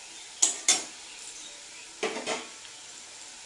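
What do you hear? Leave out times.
Steel bowl and metal spatula clanking against a metal kadai as fried potato and brinjal pieces are tipped in and stirred into cooked greens: a few separate metallic clanks.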